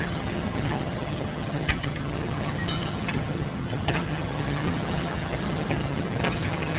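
Sany SY215C 20-tonne excavator's diesel engine running under load as it works a pile of mixed waste with a grab, over the steady din of waste-sorting plant. A few sharp clanks and knocks of debris and metal stand out, the loudest about four seconds in.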